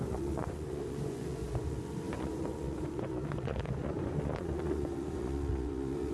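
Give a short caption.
Motorboat engine running under way, its speed stepping up and down a few times, with wind buffeting the microphone and scattered short knocks.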